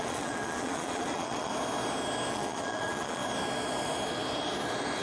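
Table saw running at full speed, a steady whine with its blade cutting a stopped dado in a wooden workpiece on a crosscut sled.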